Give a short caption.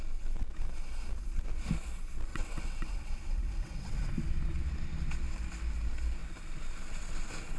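Wind rumbling on the microphone of a pole-mounted action camera as a snowboard slides down a groomed slope, with the board scraping over the snow.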